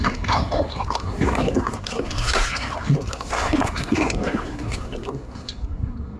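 A small hooked brown trout splashing at the water's surface as it is landed: a run of irregular splashes and drips, busiest through the middle and thinning out in the last couple of seconds.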